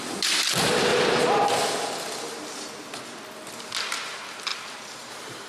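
A kendo fencer's loud kiai shout about half a second in, lasting about a second, followed by a few short, light clacks of bamboo shinai touching.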